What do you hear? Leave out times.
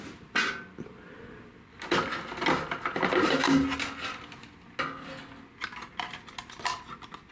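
Irregular clicks, knocks and rattles of a fluorescent shop-light fixture being taken apart by hand: its long cover plate and plastic end housing are handled and knock against each other.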